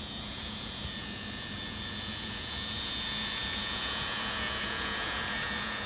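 N gauge model electric train running past on its track: a thin high motor whine over a low hum that grows louder as the train comes close, then eases as it goes by.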